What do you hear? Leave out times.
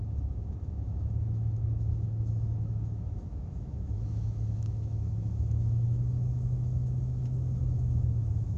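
Car driving on a snow-covered road, heard from inside the cabin.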